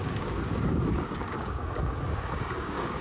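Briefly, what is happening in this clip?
Wind rushing over the microphone of a moving scooter, with engine and road noise underneath.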